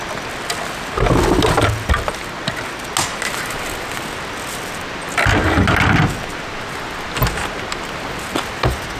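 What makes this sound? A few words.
door and ladder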